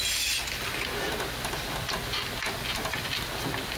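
Hands handling an intercooler hose and its clamps under the hood: a short scraping rustle at the start, then scattered light clicks and taps, the sharpest about two and a half seconds in.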